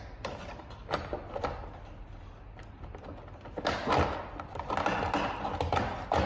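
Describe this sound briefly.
Clicks, knocks and plastic clattering as the louvered plastic cover and propeller of a wall-mounted ventilation fan are pried off and lifted away.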